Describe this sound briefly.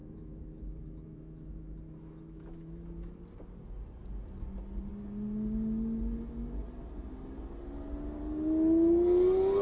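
Lamborghini Aventador's V12 through a Capristo cat-less straight-pipe exhaust, heard from inside the cabin.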